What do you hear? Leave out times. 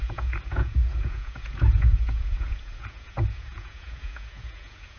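Irregular knocks and thumps on a plastic fishing kayak's hull as the angler shifts and works the rod, over a low rumble of water and wind picked up by a camera mounted on the kayak.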